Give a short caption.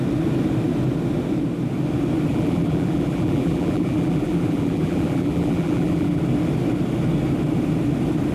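Steady cabin noise inside a Boeing 737-400 in descent: the drone of its CFM56-3C1 turbofan engines with a hiss above it.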